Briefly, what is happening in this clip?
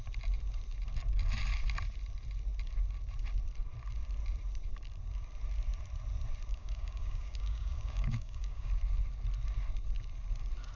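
Wind buffeting a pole-mounted action camera's microphone as a snowboard slides through fresh powder: a steady low rumble with the hiss of snow underneath and a few brief scrapes.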